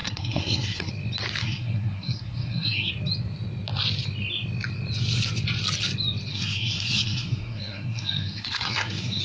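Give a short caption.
Small birds chirping and twittering over a low, steady background rumble, with a few sharp clicks.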